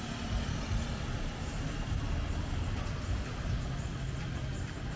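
Busy city street ambience: a steady low rumble of passing road traffic.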